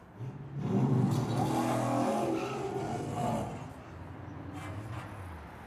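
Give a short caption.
A motor vehicle engine passing.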